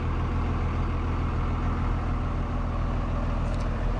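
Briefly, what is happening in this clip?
1999 Blue Bird short school bus's engine idling steadily, heard from inside the bus.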